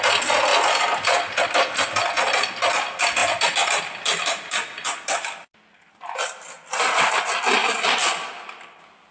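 Many marbles rolling down a wooden zigzag marble-run track in a continuous stream of rapid clicks and clacks, dropping into a plastic toy truck bed. After a short break about five seconds in, the marbles clatter again in the truck bed as it is moved by hand.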